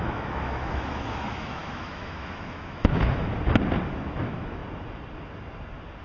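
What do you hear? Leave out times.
Aerial fireworks shells bursting.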